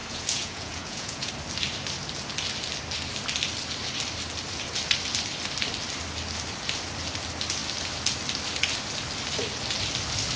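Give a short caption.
Steady rain falling.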